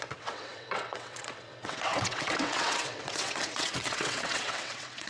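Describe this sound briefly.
Clear plastic shrink-wrap being torn off a cardboard trading-card box and crumpled by hand.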